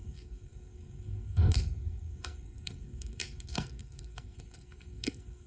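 Flush cutters snipping the tab off a foil sachet, with the foil crinkling in the hand: a few separate sharp clicks, the loudest about one and a half seconds in.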